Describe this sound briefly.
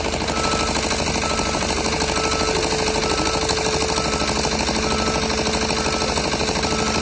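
XCMG XE215C hydraulic excavator's diesel engine running steadily under digging load, a dense continuous clatter. A faint whine rises and fades at times as the boom and bucket work.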